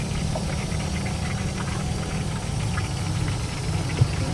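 Steady low roar of a gas stove burner firing under a wok of hot frying oil.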